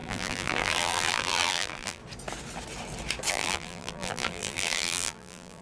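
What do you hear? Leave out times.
Painted paper being torn and handled.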